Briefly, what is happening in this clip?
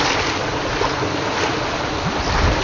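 Fishery pumps running with a steady noise, a heck of a noise.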